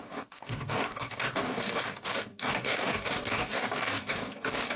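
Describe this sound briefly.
Kraft-paper mailer bag crinkling and tearing as it is worked open by hand, in irregular rustling strokes with brief pauses.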